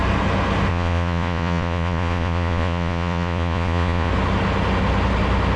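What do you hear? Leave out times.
Caterpillar 988H wheel loader's CAT C18 turbo diesel engine running while the boom raises the bucket.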